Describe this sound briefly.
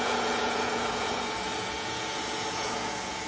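Automatic CNC wood-turning lathe running, its motors giving several steady whining tones over a rough hiss as a spinning wheel works a wooden spindle turning between centres.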